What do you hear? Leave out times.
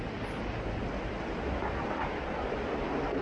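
Sea surf breaking and washing against a rocky shore.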